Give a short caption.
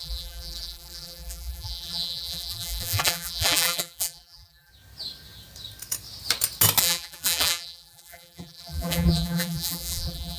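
Scissors cutting gold ric-rac trim.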